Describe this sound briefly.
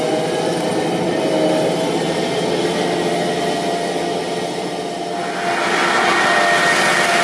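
Vredo VT3306 self-propelled slurry injector's diesel engine running as the machine drives across the field, growing louder as it approaches.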